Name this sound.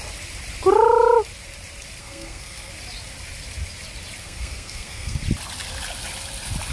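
bird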